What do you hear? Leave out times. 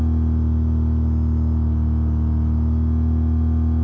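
Self-launching glider's retractable propeller engine running at full power for the takeoff.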